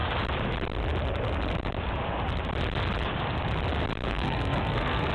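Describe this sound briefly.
Loud, steady rush of wind buffeting the microphone, with the hiss and scrape of sliding on snow during a fast run down a ski slope.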